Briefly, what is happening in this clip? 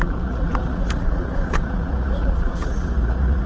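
Mercedes-Benz Citaro city bus engine idling steadily while the bus stands at a stop, with a few light clicks over it.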